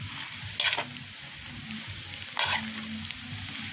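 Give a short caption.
A metal spatula scraping around a wok as shredded santol is stirred into frying shrimp paste.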